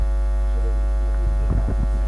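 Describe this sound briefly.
Steady low electrical mains hum.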